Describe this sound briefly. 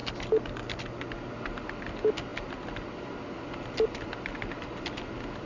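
Computer-keyboard typing clicks as on-screen text is typed out.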